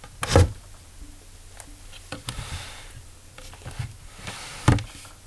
Sound effects > Objects / House appliances
Wooden Drawer 09
wooden, drawer, open